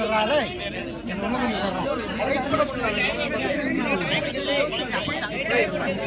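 Many overlapping voices of spectators and players talking and calling out together, a steady chatter with no single voice standing out.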